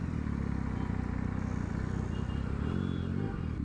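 Triumph Street Triple's three-cylinder engine running at low road speed, with a brief rise and fall in engine pitch about three seconds in.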